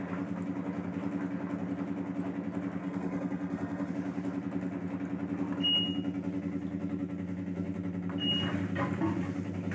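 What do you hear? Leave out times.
LG front-loading washing machine in its service test mode, its drain pump running with a steady hum.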